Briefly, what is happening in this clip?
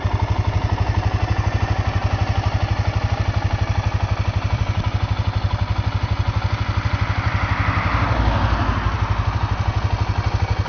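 Suzuki DR-Z400S single-cylinder four-stroke engine idling steadily, with an even, fast thumping beat.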